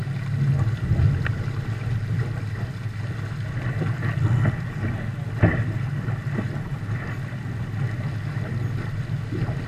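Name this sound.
sailboat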